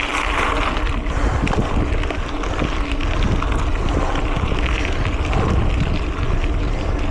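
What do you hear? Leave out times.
Wind rushing over a small action camera's microphone while a mountain bike is ridden, with steady tyre rumble and scattered knocks and rattles from the bike over the ground.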